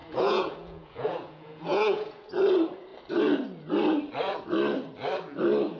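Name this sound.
dog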